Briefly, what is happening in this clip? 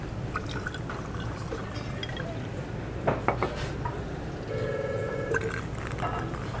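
Spirits poured through bottle pour spouts into a glass shaker, one bottle after another, a faint trickle and splash of liquid with a few light clinks of bottle against glass.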